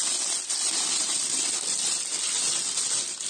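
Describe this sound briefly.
Clear plastic packaging bag crinkling as it is pulled off the scanner's foot pedal and cable by hand.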